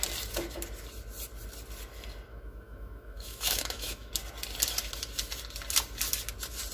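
Paper wrapper of a stick of butter crinkling and tearing as it is peeled back, in irregular crackles with a short quieter pause about two and a half seconds in.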